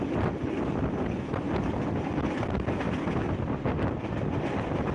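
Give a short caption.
Commuter train running along the rails, heard from on board: a steady rumble of wheels on track with frequent short clicks, and wind buffeting the microphone.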